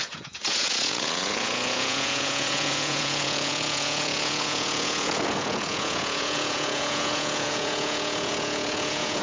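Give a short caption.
DLE-222 four-cylinder two-stroke gas engine spinning a wooden propeller on a thrust stand.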